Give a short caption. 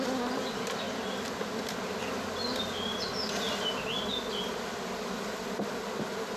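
Honeybees of a weak, broodless colony buzzing steadily over an open hive while frames are lifted out, with a few sharp knocks of frames and hive tool against the wooden hive body.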